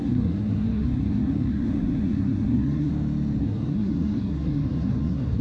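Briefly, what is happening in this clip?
ATV engine running while riding, with a steady loud note whose pitch drops and climbs back several times as the throttle is eased and reapplied.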